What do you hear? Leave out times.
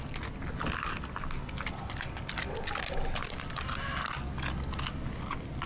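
A Doberman chewing raw food, with irregular crunching bites all the way through.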